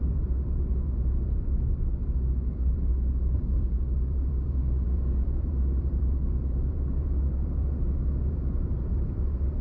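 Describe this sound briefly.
A car driving, heard as a steady low rumble of engine and road noise.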